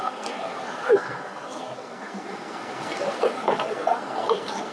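River water running, with a sharp splash about a second in and a run of small splashes and sloshes in the second half as a gold pan of sediment is worked in the stream.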